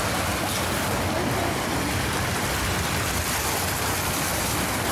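Steady wind and water noise: wind rumbling on the microphone over waves washing against the shoreline rocks.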